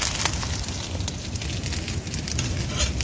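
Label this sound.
frying food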